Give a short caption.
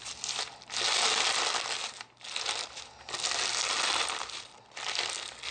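Crunchy clear-base slime packed with lava rock pieces being stretched and squeezed by hand, crackling and crunching.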